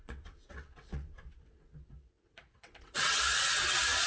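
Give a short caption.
Light knocks and clicks of a cordless circular saw being handled and set on a wooden stair tread.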